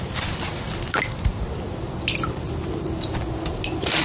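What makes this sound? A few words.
clicks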